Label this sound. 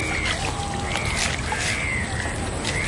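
water splash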